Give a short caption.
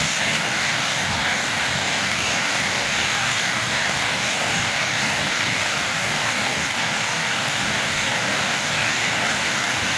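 A steady, even rushing hiss that does not change at all, with no separate knocks or voices standing out.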